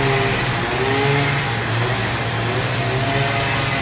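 A running engine or motor in the background, heard as a steady low hum with faint tones that drift slightly up and down in pitch.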